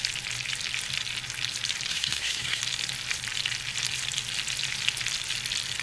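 Chicken breasts frying in butter and olive oil in a skillet over medium-high heat: a steady sizzle with a dense crackle of fine pops.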